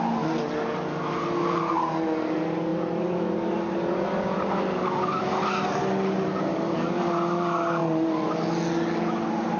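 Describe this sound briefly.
Several historic stock cars (old saloon cars) racing together, their engines running hard and revving up and down as they go round the track.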